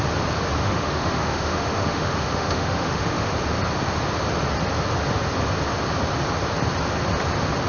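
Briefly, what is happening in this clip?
Steady hiss of radio static between air traffic control transmissions.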